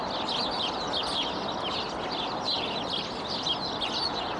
Енисейская ул., Москва, Россия - Not far from Babushkinskaya metro station.
Not far from Babushkinskaya metro station. Near the house on 25 Yeniseyskaya street. You can hear sparrows chirping in the bushes. Cars are driving in the background. Day. The end of a warm winter.
Центральный федеральный округ, Россия, 17 February 2020, 13:21